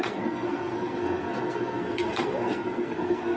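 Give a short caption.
A metal ladle clicking sharply against a large aluminium wok of bone-in gulai a few times.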